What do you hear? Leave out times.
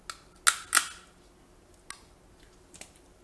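King crab claw shell cracked open by gloved hands.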